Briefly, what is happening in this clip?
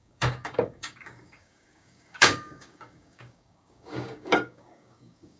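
Eating utensils clicking and knocking against dishes in a string of separate short taps.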